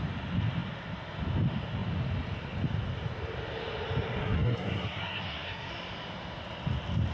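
Boeing 737-400's jet engines running at low taxi power, a steady rush with a faint whine that rises slightly about five seconds in. Wind gusts buffet the microphone throughout.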